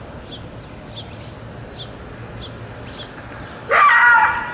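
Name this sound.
animal call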